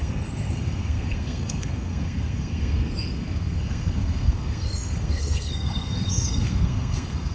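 Steady low outdoor rumble with faint high bird chirps, a few of them clustered a little past the middle.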